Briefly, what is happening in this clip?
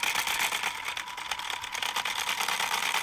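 Lego Mindstorms motor driving a plastic gear train and a shredder rotor of Lego pieces on a 1x8 axle, running and chewing up styrofoam: a steady whine with a fast rattle.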